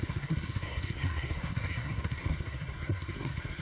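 ATV engine idling steadily with a rapid, even low pulse, and a couple of light clicks or knocks a little after three seconds in.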